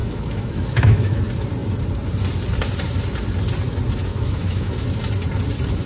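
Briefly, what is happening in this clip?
Garlic, ginger and greens sizzling in butter in a frying pan on high heat, with a wooden spatula stirring, knocking and scraping against the pan.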